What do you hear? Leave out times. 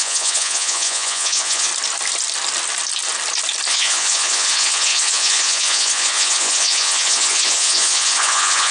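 Flour-coated chicken wings deep-frying in a pot of hot oil: a dense sizzle and crackle that grows steadily louder as more wings go into the oil.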